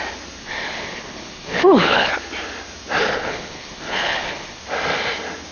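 Heavy, quick breathing of people winded by high-intensity exercise, caught close by a headset microphone: rhythmic hissing breaths about once a second, with a falling sighed "whew" about one and a half seconds in.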